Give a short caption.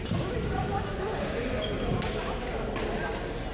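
Badminton racket strikes on a shuttlecock during a doubles rally.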